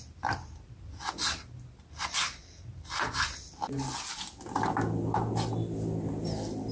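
A knife knocking on a cutting board a few times, about a second apart, then a faint steady hum from about four and a half seconds in.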